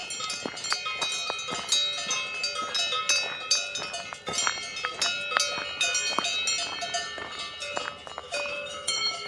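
Several cowbells clanking at irregular, overlapping intervals, each strike leaving a short metallic ring.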